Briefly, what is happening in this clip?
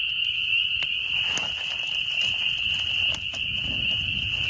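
A dense chorus of spring peepers: a continuous, loud, high-pitched wall of overlapping peeps.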